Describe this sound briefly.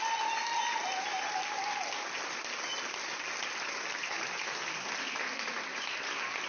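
Audience applauding steadily.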